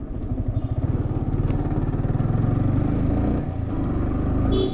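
Yamaha R15 V3's 155 cc single-cylinder four-stroke engine running, a rapid even pulsing exhaust note.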